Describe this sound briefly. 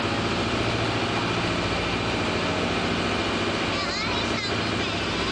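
Passenger ferry's engine running steadily underway, a loud constant drone, with water rushing past the hull.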